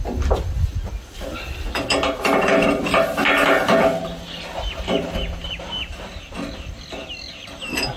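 Metal parts clanking and rattling as a roll-bar piece is worked into place, loudest about three and a half seconds in, then a run of short high chirps at about two a second.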